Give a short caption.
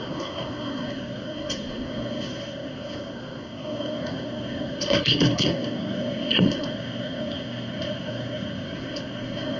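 Steady low electrical hum.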